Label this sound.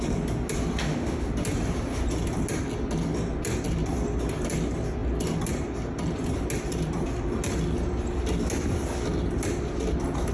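clock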